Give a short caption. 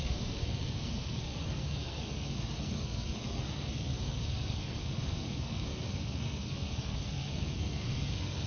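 Outdoor summer ambience.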